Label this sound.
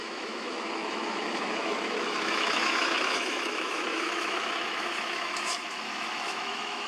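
vehicle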